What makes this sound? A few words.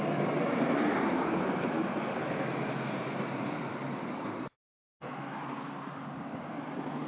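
truck engine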